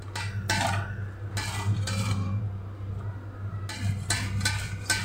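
Boiled potatoes rubbed across a stainless-steel hand grater into a steel bowl: faint rasping strokes, about one or two a second, with a pause of a second and a half midway. A steady low hum runs underneath.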